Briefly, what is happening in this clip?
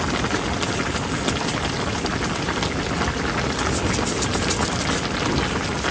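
Curry bubbling steadily in a wok over a wood fire: a constant hiss dotted with small pops and crackles.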